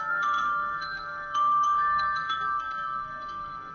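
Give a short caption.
Metal tube wind chimes struck by the wind, several pitched tones ringing and overlapping.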